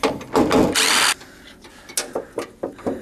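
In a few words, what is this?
cordless drill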